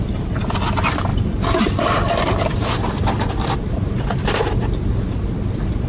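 Cardboard sandwich box and its paper handled and closed, rustling and scraping for about three seconds, then two sharp clicks about a second apart. A low steady hum sits underneath.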